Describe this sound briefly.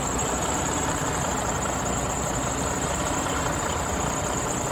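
Freightliner Cascadia's diesel engine idling steadily.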